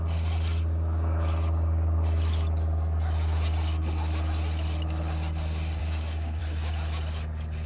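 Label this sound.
engine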